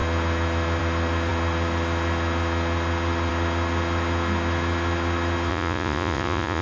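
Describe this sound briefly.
Steady, faint electrical mains hum with a stack of fixed overtones, unchanging throughout.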